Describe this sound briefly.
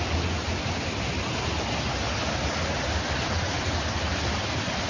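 Rushing water of a waterfall and creek rapids running high with floodwater: a steady, even roar.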